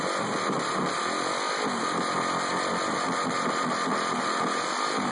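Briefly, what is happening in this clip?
Touring motorcycle doing a burnout on a plywood board: the engine is held at high revs, loud and steady, while the rear tire spins and smokes.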